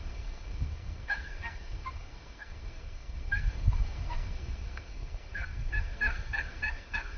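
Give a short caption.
Turkey yelping, a series of short high notes: a few scattered notes.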